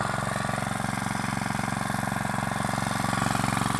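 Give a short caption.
Lifan small single-cylinder petrol engine driving a centrifugal water pump, running steadily.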